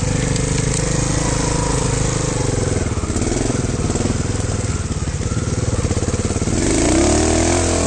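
Trials motorcycle engine running at low revs on a steady throttle, with a brief rise in revs about three and a half seconds in and a longer, louder rev-up near the end.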